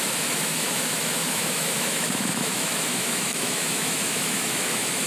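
Steady rush of water from a jungle stream pouring over a small rocky cascade. A short low sound breaks through briefly about halfway through.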